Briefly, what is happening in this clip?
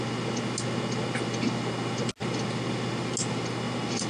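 Computer mouse buttons clicking irregularly.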